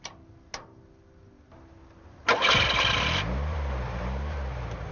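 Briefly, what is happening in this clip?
A few sharp clicks.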